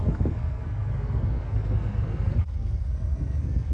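Open safari jeep driving over a dirt forest track, heard from on board: a steady low engine and road rumble with wind on the microphone and a few short knocks from the vehicle jolting over the ground.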